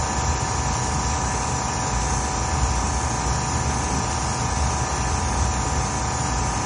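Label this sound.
airbrush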